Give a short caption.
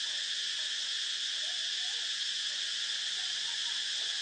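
Cicada singing: a steady, high-pitched drone that runs on unbroken.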